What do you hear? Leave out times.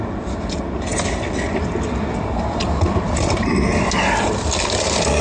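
Low steady rumble of a car cabin.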